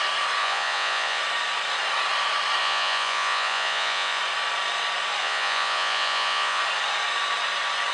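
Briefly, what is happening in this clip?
Small handheld hair dryer running steadily: an even rush of air with a thin, steady whine.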